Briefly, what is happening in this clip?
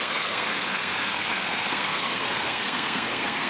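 Waterfall: water falling and rushing in a steady, even hiss.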